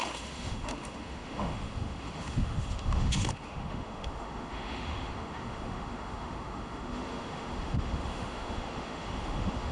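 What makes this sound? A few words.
tackle box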